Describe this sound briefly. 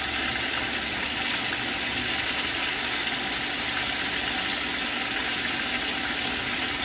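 Chicken breast pieces frying in oil in a non-stick pan, a steady sizzle.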